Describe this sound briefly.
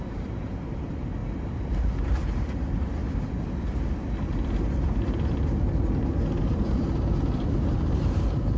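Airbus A321 cabin noise on the landing rollout.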